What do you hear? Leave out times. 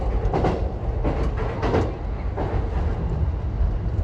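JR Keihin-Tohoku Line E233-series electric commuter train running on the rails: a steady rumble of wheels and running gear, with irregular clacks as the wheels pass over rail joints.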